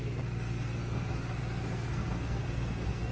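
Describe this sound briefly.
Farm tractor engine running steadily as the tractor drives along a road, with a constant low drone.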